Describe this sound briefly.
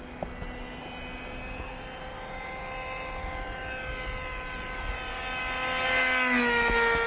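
Small electric RC pusher plane in flight, its brushless motor and propeller making a steady whine.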